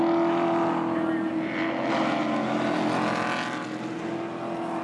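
Pro Truck race trucks' engines running at speed around the oval: a steady, loud engine drone with a fuller pass about two to four seconds in as trucks go by close.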